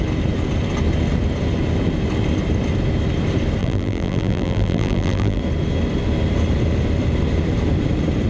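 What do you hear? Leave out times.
Off-road vehicle's engine running while driving along a dirt road, under a steady rumble of tyres and road noise.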